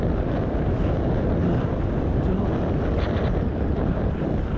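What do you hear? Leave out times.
Steady, loud wind noise buffeting a GoPro Hero 8's microphone as a mountain bike rides fast down a dirt trail, mixed with tyre rumble on the dirt. A few sharp clicks and knocks cut through now and then.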